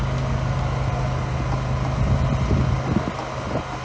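A steady low motor hum, like an engine running, with wind noise on the microphone. A few soft knocks come through in the second half.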